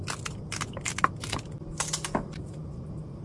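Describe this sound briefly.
Kitchen scissors snipping a fresh green chili pepper into pieces: a quick run of crisp cuts.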